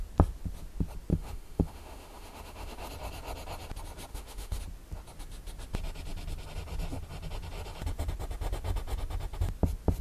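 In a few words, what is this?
colored pencil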